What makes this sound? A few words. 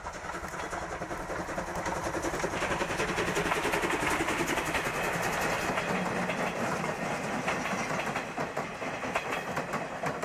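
steam locomotive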